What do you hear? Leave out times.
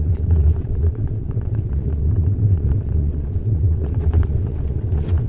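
Car cabin road noise from driving slowly on a wet, unpaved dirt road: a steady low rumble of tyres and a stiff sports suspension, with a few brief knocks from bumps in the road.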